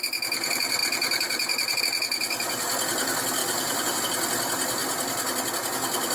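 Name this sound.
lathe milling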